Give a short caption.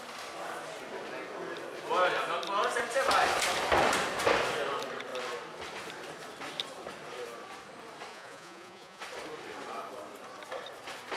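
Several voices of spectators and cornermen shouting at once.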